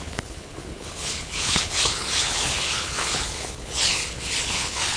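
A wadded towel wiping across a wet ceramic tile floor in repeated strokes, a soft hissing rub with each pass, about one a second.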